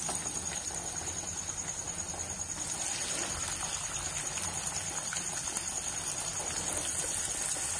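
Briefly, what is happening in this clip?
Chopped onions sizzling as they fry in hot oil in a nonstick pan.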